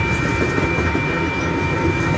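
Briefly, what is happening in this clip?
Freight train of covered hopper cars rolling past close by: a steady rumble and clatter of steel wheels on rail, with a high ringing of several tones held throughout.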